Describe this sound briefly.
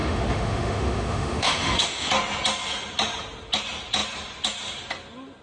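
Steel parts of a manual straddle stacker's fork carriage knocking and clanking as the fork is fitted.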